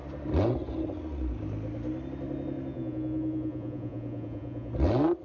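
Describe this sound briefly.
Nissan GT-R R35's twin-turbo V6, fitted with catless downpipes, a catted midpipe and an HKS Legamax exhaust.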